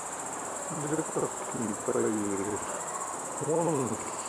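Insects chirring in a steady high-pitched trill, with low murmured voices from about a second in until near the end.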